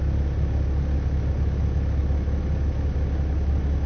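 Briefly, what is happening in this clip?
Cabin sound of a 2007 MCI D4500CL diesel coach on the move: a steady low engine and road rumble.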